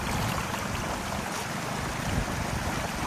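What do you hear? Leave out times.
Steady outdoor water noise with irregular low thuds.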